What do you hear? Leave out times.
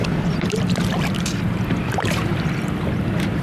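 Steady low rumble of water and wind around a small fishing boat, with a few sharp clicks and knocks from handling at the gunwale and light water sloshing as a largemouth bass is held in the water and let go.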